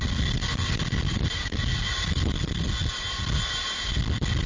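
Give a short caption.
Jet engines running on an aircraft carrier's flight deck: a steady high turbine whine over a low, fluctuating rumble that never lets up.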